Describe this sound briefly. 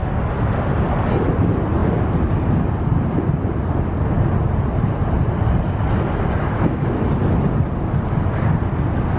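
Mercury outboard motor on a bass boat running with a steady low rumble, the boat pulling on a rope tied to a snagged magnet-fishing line.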